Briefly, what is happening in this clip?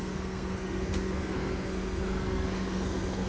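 Steady city street background: road traffic under a constant low mechanical hum, with a few faint clicks.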